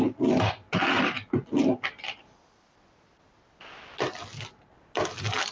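Rubber brayer rolled over a painted art-journal page, making short, tacky crackling strokes. There is a run of strokes at first, a pause of about a second and a half, then more strokes near the end.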